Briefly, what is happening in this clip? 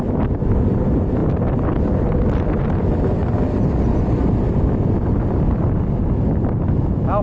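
Steady wind buffeting on the microphone over the running engine and road noise of a Yamaha scooter riding through traffic.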